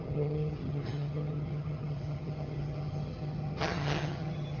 Barca de Alva, Portugal
Gravacao binaural em Barca de Alva. Mapa Sonoro do Rio Douro Binaural recording in Baraca de Alva, Portugal. Douro River Sound Map